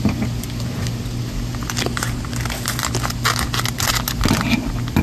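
Foil blind-bag packet crinkling as it is handled and cut open with scissors, in clusters of sharp crackles about two seconds in and again near the end.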